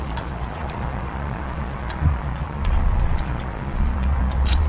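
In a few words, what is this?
tool handling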